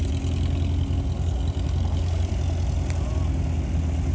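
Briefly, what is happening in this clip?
1949 Ferguson tractor's four-cylinder engine running steadily as the tractor is driven.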